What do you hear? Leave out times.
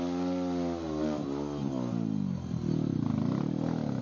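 Trail motorcycle engine revved hard again and again.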